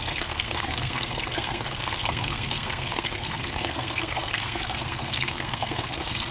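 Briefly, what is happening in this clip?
Water trickling and pouring steadily from a small waterfall spout into a lined pond.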